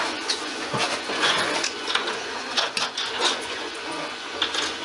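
Light clicks and taps of 3D-printed plastic parts being handled and fitted together, with a faint steady mechanical whir underneath.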